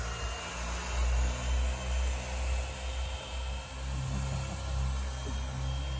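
Electric car polisher with a foam pad running steadily against a truck's painted panel, buffing out clear-coat scratches.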